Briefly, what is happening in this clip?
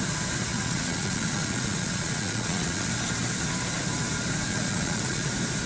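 Dental suction hissing steadily, with a low hum beneath it.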